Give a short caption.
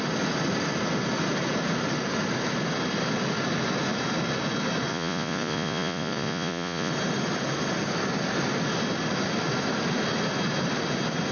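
Helicopter in cruising flight heard from inside the cabin: a loud, steady mix of turbine engine and rotor noise with a thin high whine running through it.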